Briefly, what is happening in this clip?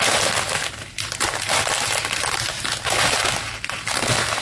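A strip of small plastic bags of round diamond-painting drills crinkling as it is handled and unrolled: a dense, continuous crackle.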